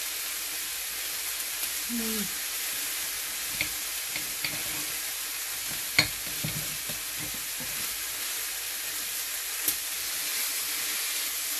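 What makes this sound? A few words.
frying meat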